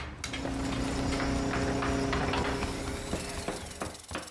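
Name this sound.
knocks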